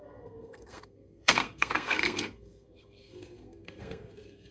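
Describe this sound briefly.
Plastic clicking and rattling from an opened mini cassette player being handled.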